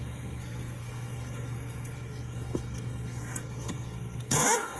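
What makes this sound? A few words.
impact wrench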